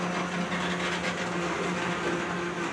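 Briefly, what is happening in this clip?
Freight cars, mostly covered hoppers, rolling slowly past: steel wheels clicking and clanking over the rail joints.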